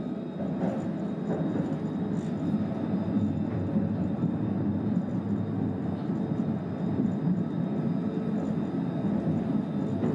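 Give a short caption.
City tram running along its rails, heard from on board.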